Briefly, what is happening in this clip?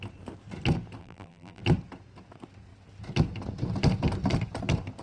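Lid of a steamer trunk rattling and banging in rapid, irregular knocks as a wiper-motor-driven wheel inside jolts it up and down, the effect of a Monster in a Box prop.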